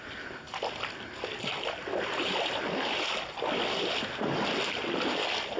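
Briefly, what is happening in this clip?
Several people wading through a shallow creek, feet splashing and sloshing in the water.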